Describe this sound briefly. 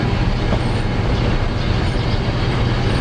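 Car engine and tyre noise while driving slowly in town traffic: a steady low rumble.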